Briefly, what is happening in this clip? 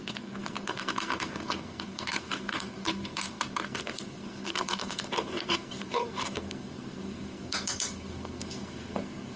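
A thin metal pick scraping and digging pressed eyeshadow out of the pans of a plastic palette: quick runs of small clicks and scratches.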